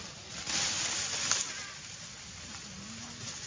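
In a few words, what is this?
leaf rustling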